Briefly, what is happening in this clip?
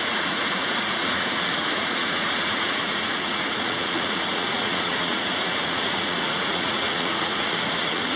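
Paulina Creek's white-water rapids rushing over rocks.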